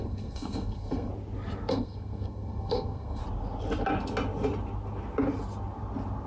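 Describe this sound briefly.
Light, scattered clicks and knocks of the plastic WunderBrew coffee filter insert and spatula against the Thermomix's stainless steel mixing bowl as the insert is hooked and lifted out of the bowl, about a dozen small taps at uneven spacing.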